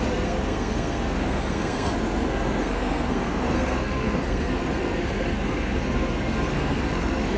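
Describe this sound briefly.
New Holland combine harvester running steadily: a loud, continuous machine noise with no breaks.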